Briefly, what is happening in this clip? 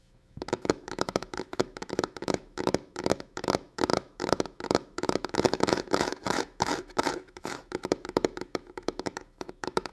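Long fingernails scratching and tapping fast on a box covered in crocodile-embossed leather-look material.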